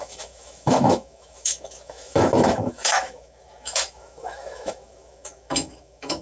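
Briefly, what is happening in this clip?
A string of irregular knocks and clattering thumps.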